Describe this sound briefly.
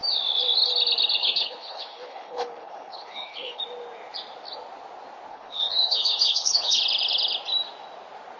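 Birds singing.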